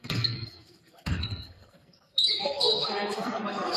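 A basketball dribbled on a hardwood gym floor, with single bounces echoing in the large hall. A little past halfway, voices and court noise rise and stay at a steady level.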